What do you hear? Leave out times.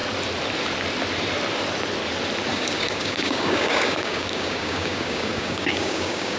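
River water running steadily.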